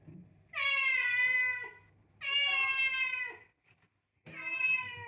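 A white domestic cat meows three times at a closed sliding door, toward a person on the other side. Each meow lasts about a second and drops in pitch at the end.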